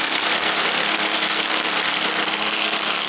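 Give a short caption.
Modified garden pulling tractor engines running loudly and steadily.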